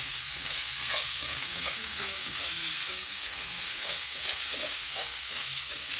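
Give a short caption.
Chopped bacon sizzling in a frying pan, a steady even hiss with a few faint light clicks.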